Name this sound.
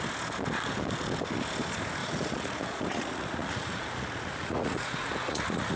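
wind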